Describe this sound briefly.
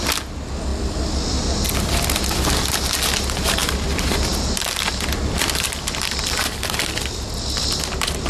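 Insects chirping in a steady pulsing drone high in pitch, over a low steady hum.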